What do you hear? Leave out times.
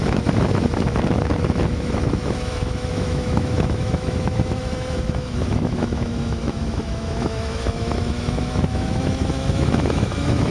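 Honda CBR600 F2's inline-four engine running at speed, its pitch rising and dropping back several times with the throttle. It sits under heavy wind rush on the microphone.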